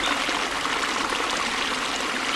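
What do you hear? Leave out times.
Steady trickling and splashing of water.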